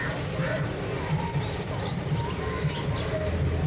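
A flock of house sparrows chirping, with many short, high chirps overlapping, thickest in the middle stretch. Underneath runs a low pulsing hum, about two or three beats a second.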